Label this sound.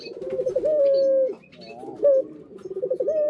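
dove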